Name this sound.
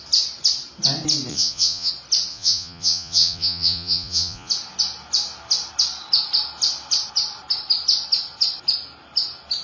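prinia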